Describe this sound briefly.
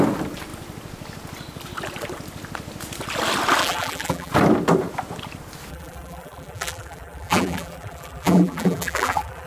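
Water sloshing and splashing in irregular surges.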